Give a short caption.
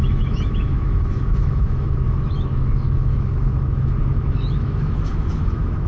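Steady hum of a boat's electric trolling motor.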